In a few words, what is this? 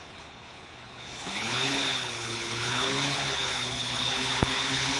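drone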